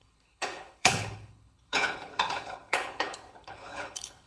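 Nonstick frying pan knocking and clattering against a gas stove's metal pan support as it is set down and shifted into place: a series of sharp metallic knocks, the loudest about a second in.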